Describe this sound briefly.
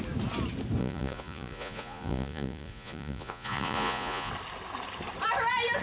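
American alligators splashing in a shallow pond as they go for a dead rat thrown into the water, with a few sudden splashes and sloshing.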